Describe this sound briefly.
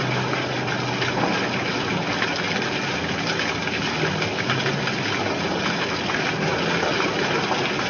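Water jet from a small solar-powered fountain pump spraying up and splashing back into a plastic tub.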